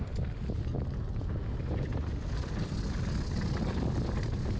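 Mountain bike riding fast down a dirt trail: heavy wind noise on the camera's microphone over the steady rumble and rattle of the tyres and bike on the ground.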